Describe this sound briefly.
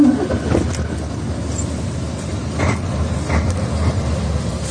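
LIAZ 150.261 truck's diesel engine being started with the key: a low rumble with a few clicks.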